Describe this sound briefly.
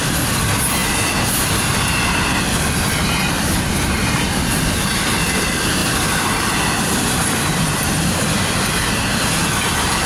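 Freight train of double-stack container cars rolling steadily past: a continuous rumble of steel wheels on rail with clickety-clack over the joints and a thin, high wheel screech running over it.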